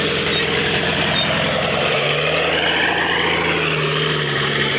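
A heavy truck engine idling close by, with a steady deeper hum that comes in about two seconds in and drops away near the end.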